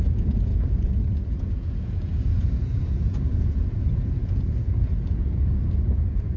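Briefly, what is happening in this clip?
Vehicle driving on a rough dirt road, heard from inside the cabin: a steady low rumble of engine and tyre noise.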